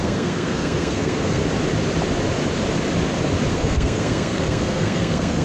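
Steady rushing of a nearby waterfall and its stream, with a few low thumps near the start, about four seconds in and near the end.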